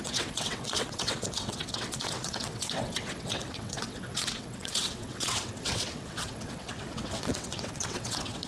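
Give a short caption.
Small pig chewing and crunching lettuce leaves: a steady run of short crisp crunches.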